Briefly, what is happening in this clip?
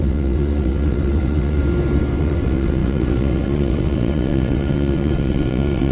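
Cabin noise of a Boeing 737-800 in flight: steady rushing airflow and CFM56-7B engine noise, with a few steady humming and whining tones that drift slowly in pitch.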